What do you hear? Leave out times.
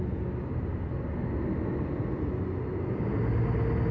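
The Victory pirate ship's engine heard on board, a steady hum over a low rumble.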